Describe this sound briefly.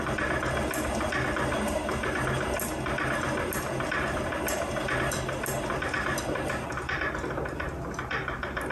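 Hand-cranked wooden yarn ball winder and umbrella swift turning as yarn is wound off the swift through a yarn counter.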